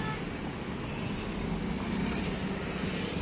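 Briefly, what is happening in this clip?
Road traffic in a slow-moving jam: motor scooters, motorcycles, e-rickshaws and cars running past at close range.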